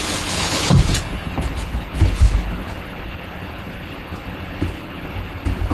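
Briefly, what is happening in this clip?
A cardboard box being cut open and unpacked: a knife slicing along the top, cardboard flaps rubbing and knocking now and then with sharp knocks.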